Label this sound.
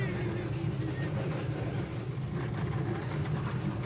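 roller coaster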